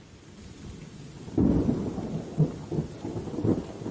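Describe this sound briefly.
Steady rain with thunder.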